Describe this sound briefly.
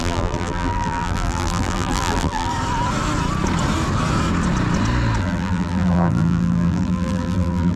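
Sur Ron electric dirt bike ridden on a dirt trail.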